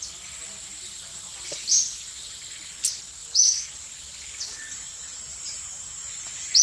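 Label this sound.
bird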